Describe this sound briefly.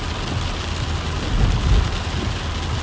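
Heavy rain drumming on a moving car, heard from inside the cabin over a steady low drone of the car in motion.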